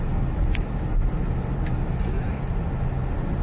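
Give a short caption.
Steady low rumble of a Honda car moving slowly, heard from inside the cabin.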